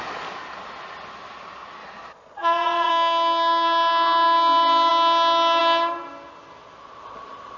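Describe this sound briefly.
Indian Railways locomotive horn blaring as an express runs through at speed, its pitch dropping as the engine passes.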